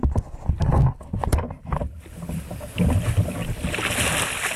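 A run of sharp knocks and thumps of the aluminium landing-net handle against a kayak as the net is worked. About two and a half seconds in, a steady rushing noise of water takes over.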